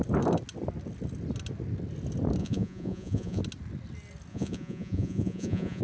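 Wind buffeting the microphone of a phone carried on a moving bicycle, a loud rushing that swells and eases, with short runs of fast clicking from the bike.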